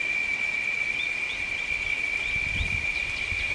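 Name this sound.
insects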